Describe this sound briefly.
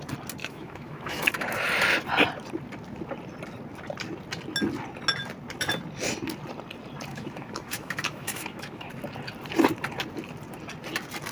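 People eating biryani by hand: steady chewing and wet lip-smacking, with many small clicks and rustles as rice is scooped from the tray and pushed into the mouth.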